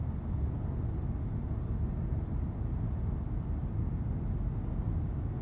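Steady road noise heard from inside a car cabin travelling at highway speed: a continuous low rumble of tyres and engine with a hiss over it.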